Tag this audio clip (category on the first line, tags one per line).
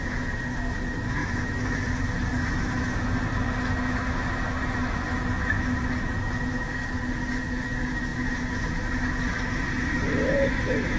Soundscapes > Nature
alice-holt-forest
artistic-intervention
Dendrophone
field-recording
modified-soundscape
natural-soundscape
phenological-recording
raspberry-pi
sound-installation
soundscape
weather-data